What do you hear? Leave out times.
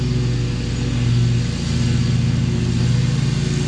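Exmark stand-on commercial mower running steadily with its cutting deck engaged while mowing.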